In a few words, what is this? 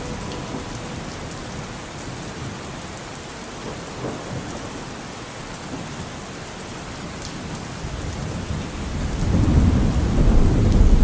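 rain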